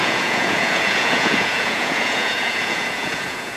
A coal train from Fiddlers Ferry Power Station passes the path through the farmers field.